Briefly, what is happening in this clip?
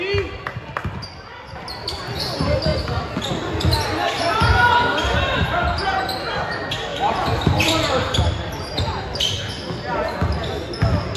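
A basketball being dribbled on a hardwood gym floor, with players and spectators calling out in the echoing hall.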